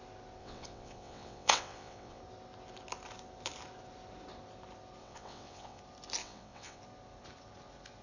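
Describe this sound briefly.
Baby monkey biting and chewing a green lotus seed pod.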